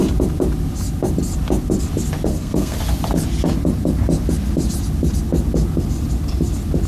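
Marker writing on a whiteboard: a run of faint, irregular taps and short strokes, several a second.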